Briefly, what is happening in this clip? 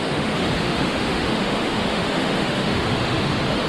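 Large waterfall pouring, a steady rush of falling water.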